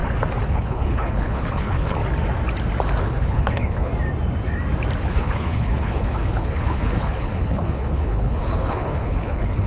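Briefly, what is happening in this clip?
Steady low rumble of outdoor ambience with a few sharp clicks or taps at irregular moments.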